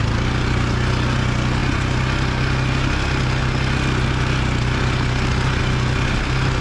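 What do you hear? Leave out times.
KTM 520 dirt bike's four-stroke single-cylinder engine running steadily, its note holding nearly constant.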